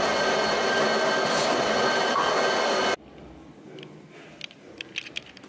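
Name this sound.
coffee grinder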